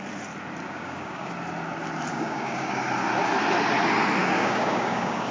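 A vehicle passing on a nearby road: a broad rush of road noise that swells to a peak about three and a half seconds in and then fades.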